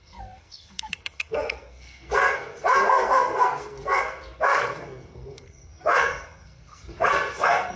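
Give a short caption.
Rottweiler puppies barking in short runs of two or three barks.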